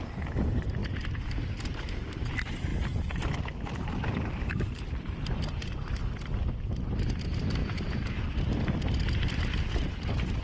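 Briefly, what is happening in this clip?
Rocky Mountain Slayer full-suspension mountain bike descending a rough trail: tyres rumbling over dirt and rocks, with a constant clatter and rattle of chain and parts. Wind buffets the action camera's microphone with a low rumble.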